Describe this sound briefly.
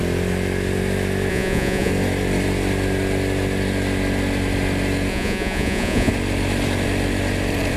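Scooter engine running through an aftermarket DSM exhaust, a copy of a CMS pipe, while cruising; the exhaust note holds steady.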